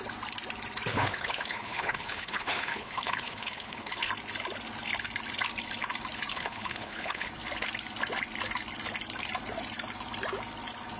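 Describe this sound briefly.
Water from a hose spraying and splashing onto a spinning bottle-cap water wheel in a plastic tub of water, a steady splashing and trickling.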